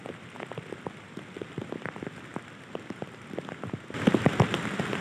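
Rain falling steadily, with many separate drop hits close by. It gets louder about four seconds in.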